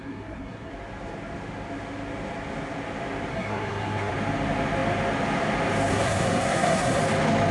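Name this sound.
freight train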